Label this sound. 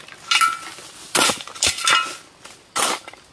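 hoe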